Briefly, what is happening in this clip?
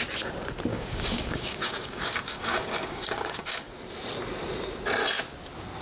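A wrench and connecting-rod cap bolts on an Isuzu 4BD1T diesel's crankshaft: old torque-to-yield rod bolts being loosened and taken out, with repeated metal clicks, scraping and small clinks as the bolts are handled.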